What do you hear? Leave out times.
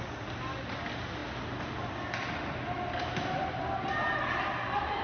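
Indistinct shouting and calling voices at an ice hockey game, with scattered knocks and thuds of sticks and puck on the ice and boards.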